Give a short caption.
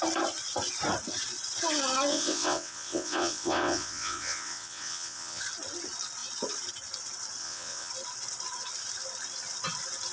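A pan of fish and tomato curry simmering, with a steady hiss of bubbling and the spatula clacking against the pan as it is stirred.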